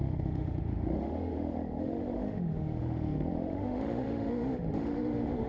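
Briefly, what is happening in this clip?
Motocross bike engine heard from on board while riding a dirt track, loud throughout, the revs rising and falling over and over as the throttle is opened and shut.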